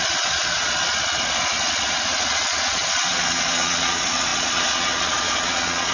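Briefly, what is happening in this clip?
TimberKing 2000 portable bandsaw mill running steadily, its band blade sawing through a cant of Elaeocarpus grandis under a water spray, with the engine's steady hum underneath.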